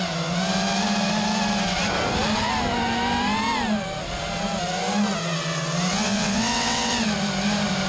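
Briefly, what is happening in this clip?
Racing drone's electric motors and propellers whining in flight, the pitch rising and falling continually with the throttle.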